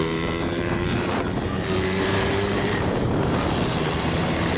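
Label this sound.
motorcycle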